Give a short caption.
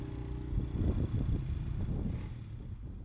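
Pickup truck engine idling steadily.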